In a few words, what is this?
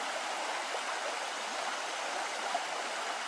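stream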